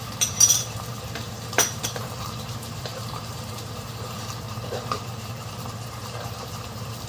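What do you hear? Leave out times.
Black bean sauce simmering and sizzling in a frying pan as cornstarch slurry is stirred in to thicken it, with a metal spoon stirring and basting. Scattered sharp clinks of the spoon on the pan and bowl.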